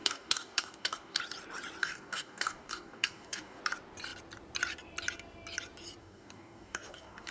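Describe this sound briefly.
Metal utensils clinking and clattering against steel cookware.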